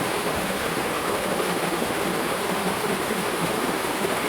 頂草南, 埔里鎮桃米里, Taiwan - Sound of water
Sound of water
Zoom H2n MS+XY